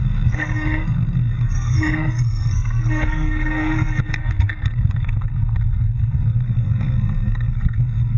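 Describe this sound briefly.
Mountain bike descending a rough trail, heard on a bike- or helmet-mounted camera: a steady low rush of wind on the microphone with the constant fine rattle of the bike.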